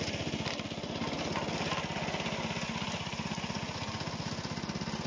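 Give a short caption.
Small engine of a wheeled, walk-behind brush cutter running steadily under load. Its modified spinning blade cuts weeds and scrapes into the soil, weeding and tilling in one pass.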